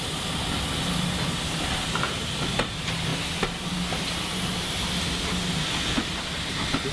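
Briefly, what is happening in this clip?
Steam-hauled passenger coaches rolling past at low speed, with a steady low rumble and irregular clicks of wheels over rail joints.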